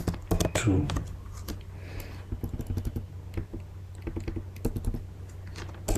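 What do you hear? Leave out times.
Computer keyboard being typed on: irregular key clicks, some in quick runs, others singly with pauses between.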